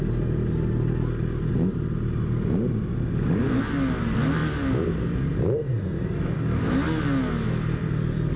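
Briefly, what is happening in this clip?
Motorcycle engine running at road speed, heard from the rider's seat.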